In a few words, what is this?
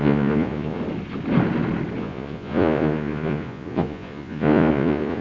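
knocks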